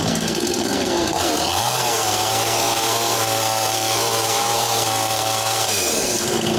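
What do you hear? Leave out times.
Gilardoni GDCS58, a 58 cc two-stroke chainsaw, cutting thin pallet wood.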